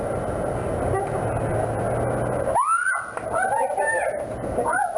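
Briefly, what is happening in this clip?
People's voices reacting to a living-statue prank: startled exclamations and laughter in bursts, over a steady low background rumble.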